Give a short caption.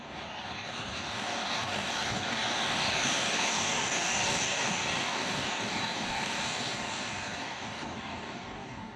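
Elephant brand Spring Flower Pot firework fountain spraying sparks and red stars with a steady rushing hiss.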